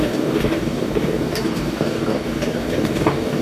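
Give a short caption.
Two Hexbug Nano v1 micro-robots buzzing steadily from their vibration motors as their flexible legs patter across a wooden board, with scattered light ticks and clicks.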